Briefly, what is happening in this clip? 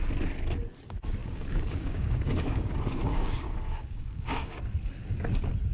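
Mountain bike rolling down a dirt and rock trail: a steady wind rumble on the microphone over tyres on dirt and rock.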